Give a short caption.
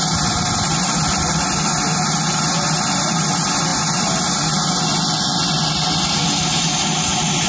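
Ex-GWR 57xx pannier tank locomotive 7714 standing with steam hissing steadily as it escapes from the engine.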